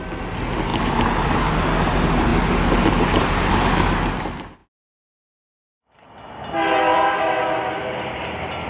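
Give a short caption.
Diesel freight locomotive air horns sounding several blasts of a multi-note chord over steady train and diesel engine noise.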